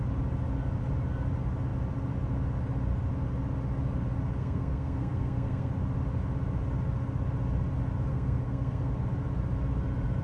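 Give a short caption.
Great Western Railway Class 166 diesel multiple unit heard from inside the carriage: its underfloor diesel engines running with a steady low hum and even tones, holding a constant pitch.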